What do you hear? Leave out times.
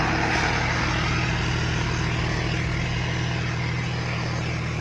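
John Deere 5105 tractor's three-cylinder diesel engine running steadily under load as it drives a 7-ft Maschio rotavator through the soil, holding its revs with little drop. The sound slowly fades.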